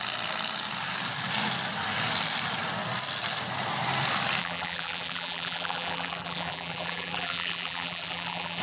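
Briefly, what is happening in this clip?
Several demolition derby cars' engines running and revving together in a steady, dense din.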